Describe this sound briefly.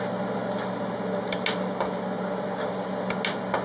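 A steady low hum with a handful of sharp clicks of gamepad buttons being pressed.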